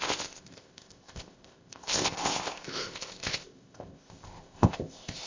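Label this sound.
plastic packaging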